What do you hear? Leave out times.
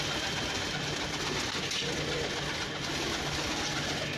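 Domestic pigeons cooing.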